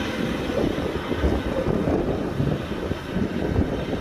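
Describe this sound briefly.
Kubota tractor's diesel engine running steadily under load while plowing, with its clatter held at an even level throughout.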